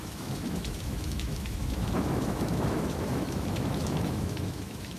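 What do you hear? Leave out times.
Thunderstorm.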